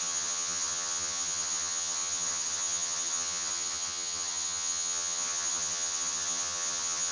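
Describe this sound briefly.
Angle grinder's electric motor running steadily at full speed, a loud high-pitched whine with a fainter lower tone beneath it.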